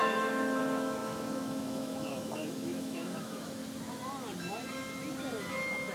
University of California, Berkeley, Berkeley, CA - Campanille chimes
Noone Berkeley time.
Berkeley, CA, USA, 7 August, 12:00